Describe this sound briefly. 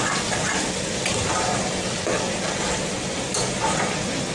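Butter sizzling in a small tadka pan over a gas flame, a steady hiss.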